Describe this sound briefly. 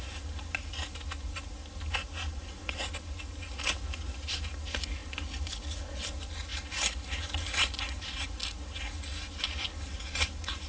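Knife blade shaving a wooden stick, a run of short, irregular scraping strokes as thin curls of wood come off. A low steady rumble lies underneath.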